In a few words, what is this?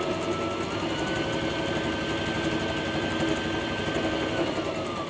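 sewing machine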